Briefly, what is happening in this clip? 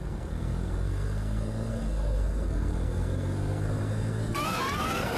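Motorcycle engine pulling away from a stop.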